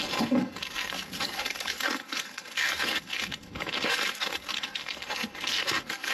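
White packing wrap crinkling and rustling in irregular bursts as hands pull it off a metal hitch bracket in a cardboard box.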